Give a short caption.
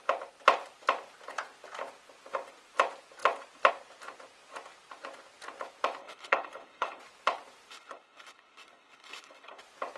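A screwdriver tightening the screw at the bottom of a motorcycle headlight rim.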